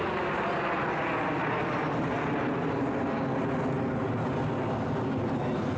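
A formation of F-16 fighter jets flying overhead. Their jet engines make a loud, steady rumble and roar that does not let up.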